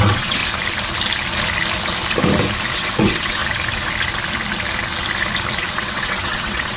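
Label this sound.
frying food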